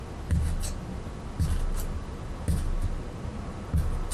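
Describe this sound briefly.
Thin pointed poker punching holes in aluminium foil stretched over a hookah bowl.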